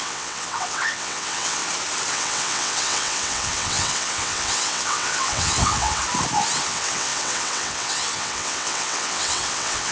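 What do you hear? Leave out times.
Australian magpies giving short bursts of warbling calls now and then over the steady hiss of falling rain.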